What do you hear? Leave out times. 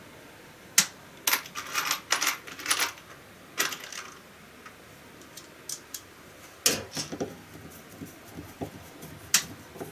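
Hand screwdriver driving screws through a steel air-conditioner mounting plate into wall anchors: irregular bursts of sharp metallic clicks and scrapes, with short pauses between.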